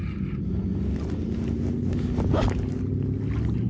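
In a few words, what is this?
boat motor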